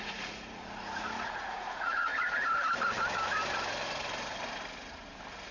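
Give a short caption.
Sodi RT8 rental kart engines on track, their pitch rising and falling as the karts accelerate and brake through the corners.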